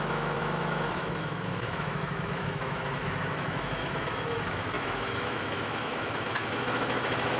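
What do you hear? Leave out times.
Ride-on lawn tractor engine running at a steady speed.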